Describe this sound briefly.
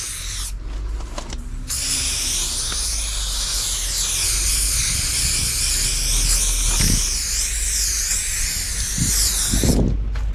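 Aerosol spray paint can spraying in long, steady hisses, broken by about four short pauses.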